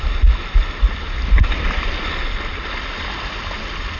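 Small sea waves lapping and splashing against shoreline rocks, with a few dull low thumps on the microphone in the first two seconds.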